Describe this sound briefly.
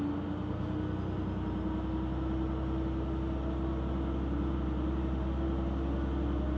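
KiHa 120 diesel railcar's engine and transmission working as the train picks up speed.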